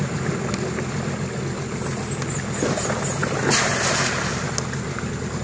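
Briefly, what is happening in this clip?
Small outboard motor on a river boat running steadily.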